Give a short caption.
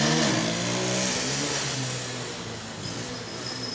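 Small sport motorcycle's engine revving as it rides off.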